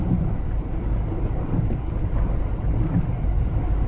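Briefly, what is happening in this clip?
Toei Shinjuku Line subway train running through a tunnel, heard from inside the front car: a steady low rumble of wheels on rail.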